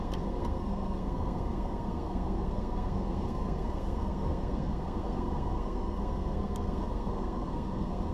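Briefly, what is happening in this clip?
Steady low rumble inside the cabin of a car standing at a junction with its engine idling.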